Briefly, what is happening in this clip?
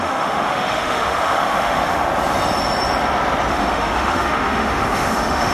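First Great Western InterCity 125 high-speed train, a Class 43 diesel power car with Mark 3 coaches, rolling slowly along the platform with a steady rumble.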